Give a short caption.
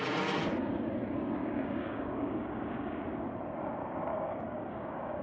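Military jets climbing out after takeoff, passing overhead with loud, continuous jet engine noise.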